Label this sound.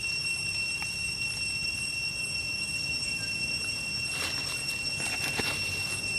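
leaf rustling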